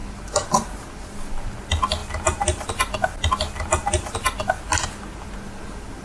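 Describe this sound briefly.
Typing on a computer keyboard: irregular runs of keystroke clicks with short pauses between them.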